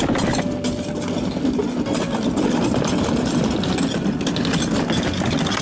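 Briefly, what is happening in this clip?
Children's battery-powered ride-on toy car driving across bumpy grass: its motor running, with irregular rattling and clattering from the plastic wheels and towed trailer.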